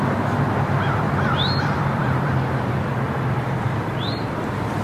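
Steady low hum of outdoor background noise, with a bird giving a short, high, rising chirp twice, about two and a half seconds apart.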